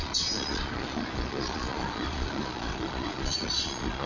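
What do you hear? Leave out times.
Loaded open freight wagons rolling past on the track, their wheels making a steady low rumble on the rails.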